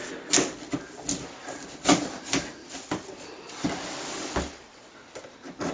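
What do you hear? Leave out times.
A knife cutting and scraping at packing tape and cardboard on the top of a boxed vacuum cleaner: a series of irregular sharp clicks and scratches.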